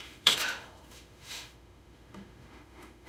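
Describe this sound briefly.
Hand crosscut saw cutting across a maple board.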